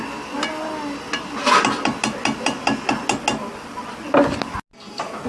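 Metal spoon clicking against the pan while stirring a panful of cooked river shrimp: a quick, even run of about a dozen clicks from about two seconds in, then one louder knock.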